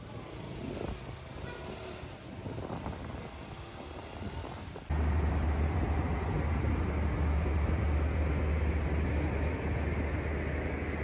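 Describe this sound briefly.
A passenger train runs past with a moderate rumble.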